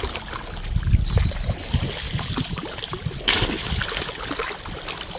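Reservoir shore ambience: wind rumbling on the microphone over small waves lapping, with faint high-pitched chirping coming and going.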